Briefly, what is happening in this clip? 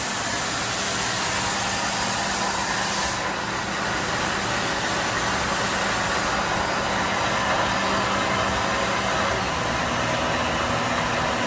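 Star SB-16D CNC Swiss-type lathe powered up and running.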